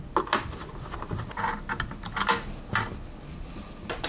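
Light scattered clicks and taps of a crosshead screwdriver working the screws out of the plastic bracket that holds a wet and dry vacuum's pump, with a couple of sharper knocks as the loose parts are handled and set down on the workbench.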